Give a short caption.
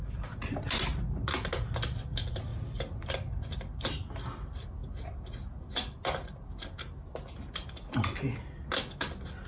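Irregular small clicks and taps of hands and a wire working the terminals of a motor-control panel's contactor and terminal blocks, with a few sharper clicks, over a steady low hum.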